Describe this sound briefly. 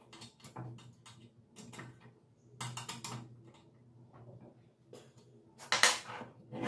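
Scattered metal clicks and clinks as bolts and nuts on a steel angle grinder stand are tightened by hand.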